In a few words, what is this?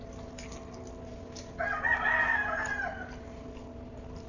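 rooster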